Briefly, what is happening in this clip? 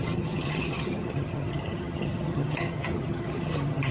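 Chef's knife slicing through grilled squid and striking the white platter beneath: about ten sharp clinks at irregular intervals. A steady low hum runs underneath.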